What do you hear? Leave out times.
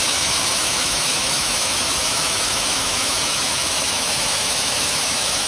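Peacock-effect firework fountain catching just after being lit and spraying gold sparks, a loud steady hiss.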